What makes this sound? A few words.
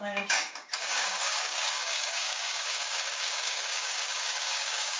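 power tool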